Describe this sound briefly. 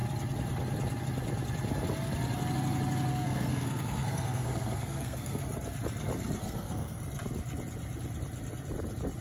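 1968 International Harvester 3/4-ton pickup's engine running and revving as the truck drives off, its pitch rising and falling several times.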